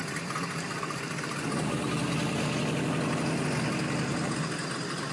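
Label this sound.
vehicle engine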